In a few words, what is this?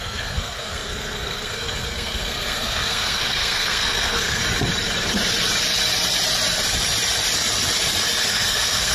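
diesel engine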